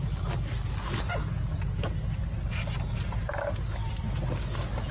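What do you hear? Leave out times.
Monkeys lapping and slurping milk from a plastic plate: a run of small, irregular wet clicks over a steady low hum.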